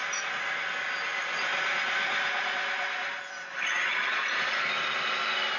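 Electric drive motors and gearboxes of radio-controlled model trucks whining steadily as they drive, dipping briefly and then surging louder about three and a half seconds in.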